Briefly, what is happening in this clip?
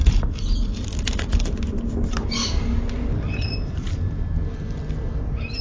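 Chef's knife sawing through raw tuna flesh on a wooden cutting board: the blade rubs and scrapes, with many scattered sharp clicks and taps.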